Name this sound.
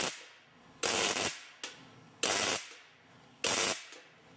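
Tesla coil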